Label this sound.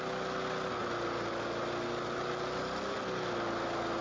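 lawn mower engine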